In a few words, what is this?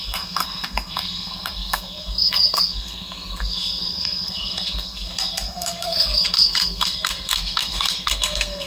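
cricket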